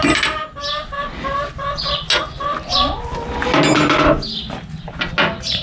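A hen clucking in a quick run of short, repeated notes, with a few sharp clinks mixed in.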